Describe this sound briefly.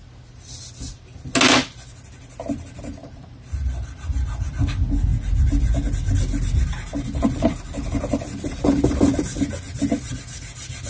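Graphite pencil shading on paper: long, steady scratching strokes.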